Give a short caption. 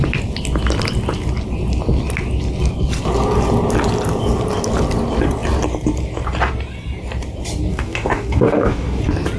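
Close-up eating sounds of a person chewing food, with scattered wet smacks and sharp mouth clicks, and soft squishing as a gloved hand picks food from a bowl.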